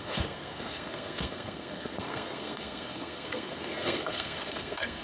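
Three sharp knocks over a faint background: two about a second apart near the start, the second the loudest, and a third near the end, with a few lighter clicks in between.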